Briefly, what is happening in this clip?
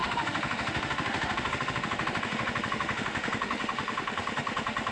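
Small single-cylinder diesel engine running steadily at speed with a rapid, even firing beat, driving a water pump, with water gushing from the pump outlet.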